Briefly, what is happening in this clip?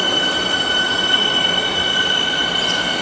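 Electric suburban train running through a station.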